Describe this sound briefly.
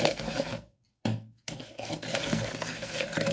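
Electric hand mixer whirring as its beaters work an egg mixture in a plastic bowl, with the beaters rattling against the bowl.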